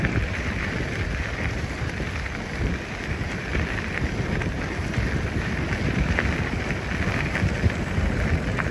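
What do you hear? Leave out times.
Steady hiss of a bicycle ride on an outdoor path, with tyre noise and small jolts from bumps in the surface.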